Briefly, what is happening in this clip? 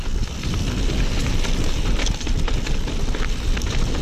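Mountain bike descending a dirt trail: wind rumbling on the helmet or chest camera's microphone, with a continuous rush of knobby tyres rolling over dirt and dry fallen leaves. The hiss swells in stretches.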